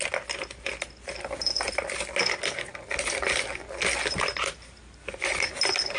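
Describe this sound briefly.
Small plastic balls rattling and rolling around the tracks of a tiered plastic cat track toy as a cat bats at them. The sound comes in bursts of quick clicks and clatter, with short lulls between.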